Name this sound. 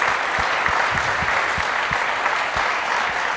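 applause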